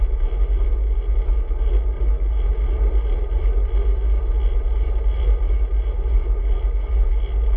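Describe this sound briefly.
Steady wind rumble buffeting the microphone of a handlebar-mounted action camera on a moving bicycle, loud and unbroken.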